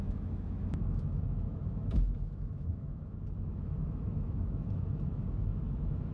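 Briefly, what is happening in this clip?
Steady low rumble of a car driving, engine and road noise heard from inside the cabin.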